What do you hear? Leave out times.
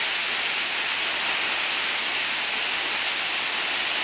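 Waterfall pouring down a rock face: a steady, loud rush of falling water, heaviest in the hiss.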